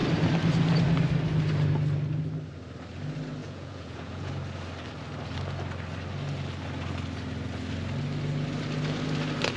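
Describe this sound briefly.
Four-wheel drive running along a dirt forest track, its engine droning steadily.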